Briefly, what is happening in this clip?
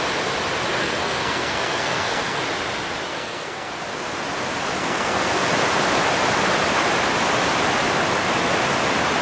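Steady rushing of a swollen, muddy river in full flood after torrential rain.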